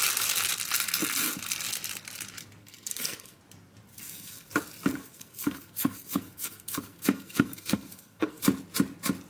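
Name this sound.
knife chopping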